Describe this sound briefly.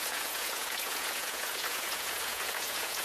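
Steady rain falling, an even hiss with scattered individual drop hits.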